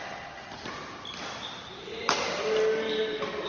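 Badminton racket strings hitting a shuttlecock during a fast doubles rally: several sharp smacks, the loudest a little past one and a half seconds in, with short squeaky tones between them.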